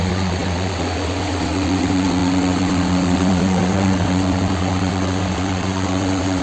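Steady machine hum with an even hiss behind it.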